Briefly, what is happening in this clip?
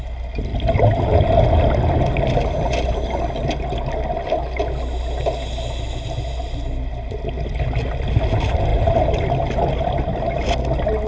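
Scuba diver's regulator breathing underwater.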